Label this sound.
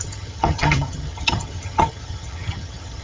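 keyboard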